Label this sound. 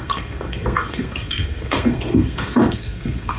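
cutlery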